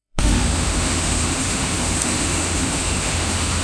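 River water rushing steadily over a shallow rocky riffle, with a deep rumble underneath; it starts abruptly a moment in.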